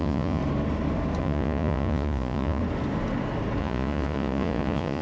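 Steady engine hum and tyre-on-road noise inside a moving car's cabin, the low hum a little stronger in the first half.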